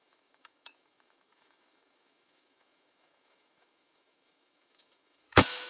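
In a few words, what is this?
air rifle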